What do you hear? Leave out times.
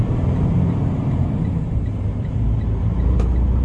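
Semi-truck's diesel engine and road noise heard from inside the cab while driving.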